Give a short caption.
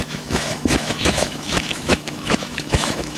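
Eating by hand: fingers picking at rice and fried fish on banana leaves, with irregular small crackles, crunches and chewing. A faint steady low hum runs underneath.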